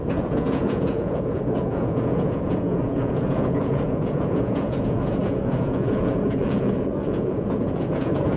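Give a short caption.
Bolliger & Mabillard dive coaster train climbing its chain lift hill: the lift chain runs with a steady, loud clatter.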